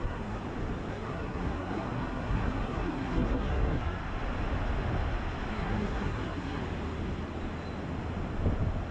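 Ocean surf washing at the beach, with wind buffeting the microphone: a steady rushing noise with a heavy low rumble.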